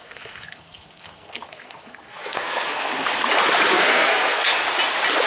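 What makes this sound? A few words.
water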